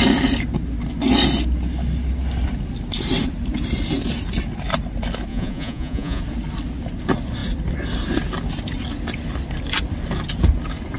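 Eating sounds from jjajangmyeon (black-bean noodles) and sweet-and-sour pork: two noodle slurps about a second apart at the start, then soft chewing with occasional clicks and scrapes of chopsticks on plastic takeout bowls.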